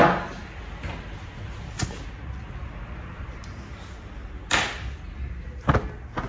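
Barber's tools being handled: a loud sharp knock just after the start, then scattered lighter clicks and taps, several close together in the last two seconds.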